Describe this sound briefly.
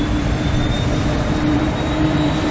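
Diesel-electric freight locomotives hauling an empty iron ore train approaching, a steady engine drone with a low hum.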